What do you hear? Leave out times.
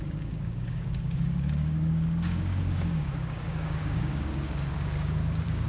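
Jeep engine running while driving an off-road trail, its pitch rising and falling as the throttle comes on and off.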